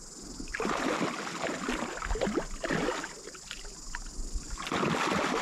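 Water splashing in irregular sharp splashes as a hooked brown trout thrashes at the surface while it is brought in. The splashing starts about a second in and grows louder near the end.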